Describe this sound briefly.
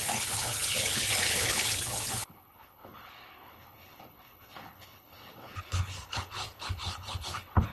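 Crinkling and rustling of the plastic wrap on a pack of frozen chicken wings.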